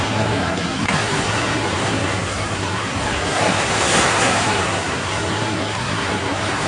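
Steady wind and sea-water noise with a low steady hum underneath; a broader hiss swells briefly about three and a half seconds in.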